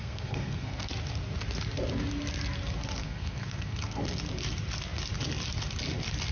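Water boiling hard in an aluminium pot of instant noodles: a steady hiss full of popping, crackling bubbles that grows denser and louder in the second half. A foil spice sachet crinkles as it is shaken out over the pot.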